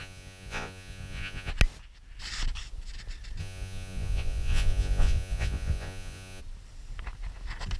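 Low rumble and scattered light knocks of someone moving about with the camera, with one sharp, loud click about two seconds in, followed by a brief moment of silence.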